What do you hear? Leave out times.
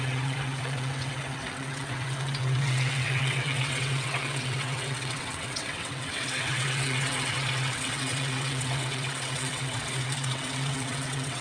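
Batter fritters of ground chana dal and goat brain deep-frying in foaming hot oil, a steady sizzle with small crackles throughout. A steady low hum runs underneath.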